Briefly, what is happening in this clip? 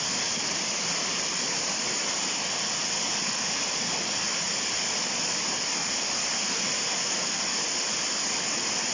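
Waterfall rushing steadily down a rock face, an even, unbroken hiss of falling water.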